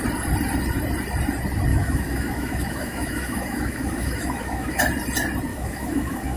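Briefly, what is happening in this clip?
Steady rush of a fast, shallow river running over rocks in rapids.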